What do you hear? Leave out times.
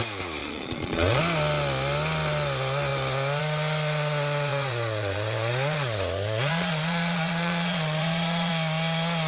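Stihl MS 462 C two-stroke chainsaw being started.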